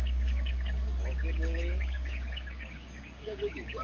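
Small birds chirping again and again over a steady low rumble, which fades out about two and a half seconds in.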